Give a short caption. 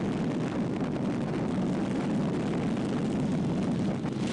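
Heavy wind rushing over the microphone on a Triumph Trident 660 motorcycle at highway speed. The bike's three-cylinder engine is faintly audible underneath.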